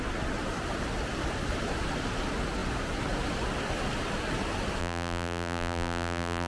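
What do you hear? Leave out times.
Steady rushing of the swollen Iguazú River pouring through rapids and around rocks, a continuous noise heavy in the low end.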